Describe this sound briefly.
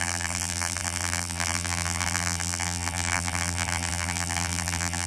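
Compact tractor's diesel engine running steadily under load, driving a rear PTO flail mulcher (Sicma TE 160) that shreds grass, a constant mechanical hum under a rough, crackly shredding noise.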